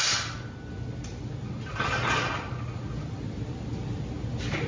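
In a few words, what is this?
power drill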